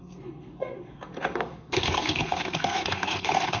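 A metal whisk stirring fast in a plastic mixing bowl: a rapid, dense clatter of clicks and scrapes that starts about halfway through after a quieter start.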